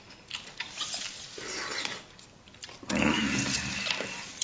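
Tableware clatter as plastic hotpot boxes are shifted and knocked on a table: scattered clicks and knocks, then a louder scraping clatter with a ringing tone lasting about a second, about three seconds in.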